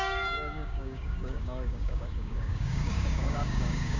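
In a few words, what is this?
diesel locomotive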